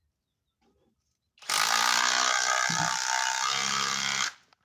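Kobalt XTR 24-volt impact driver running a stubby fastener into a log, in one loud burst of about three seconds that starts about one and a half seconds in and stops abruptly.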